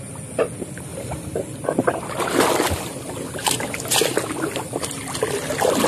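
Shallow water sloshing and splashing, faint at first, then a run of irregular splashes and small knocks from about one and a half seconds in.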